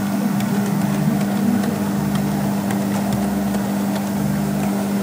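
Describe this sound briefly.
OO gauge model train running, its coaches' wheels ticking irregularly over the rail joints above a low steady hum.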